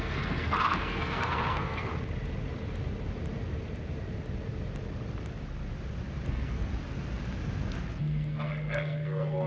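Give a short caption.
Propeller airliner's piston engines droning through a landing approach and touchdown.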